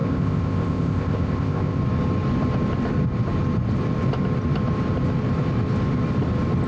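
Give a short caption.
Cabin noise of an Airbus A350-900 taxiing, with Rolls-Royce Trent XWB engines at low taxi thrust: a steady low rumble with a steady high whine on top.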